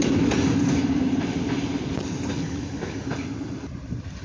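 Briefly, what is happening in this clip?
ER9M electric multiple unit pulling out and running past close by, its wheels clattering over the rail joints.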